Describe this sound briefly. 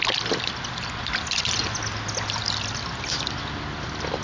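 A dog wading in a shallow inflatable paddling pool, pawing and splashing at the water after goldfish.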